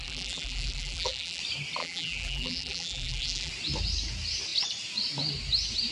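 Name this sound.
bird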